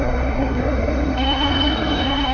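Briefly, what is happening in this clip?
Cat 315 excavator running steadily while digging, a low even hum.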